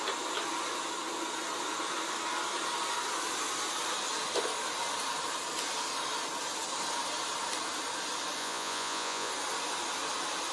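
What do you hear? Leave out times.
Steady, even whooshing background noise throughout, with a few faint clicks and taps as metal battery plates are handled.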